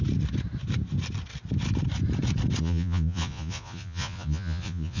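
Repeated rasping scrapes of an unripe green fruit being grated on a flat hand grater with a metal blade, stroke after stroke.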